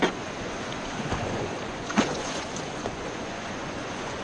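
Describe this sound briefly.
Steady rush of river rapids heard from inside a whitewater kayak, with a handful of sharp splashes from the paddle strokes spread through.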